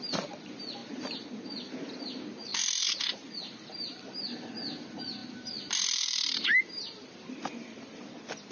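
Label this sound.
common iora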